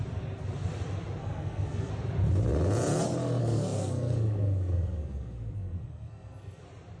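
Honda car engine idling through its exhaust, then revved once about two seconds in, the pitch climbing sharply and then falling back to idle over the next three seconds.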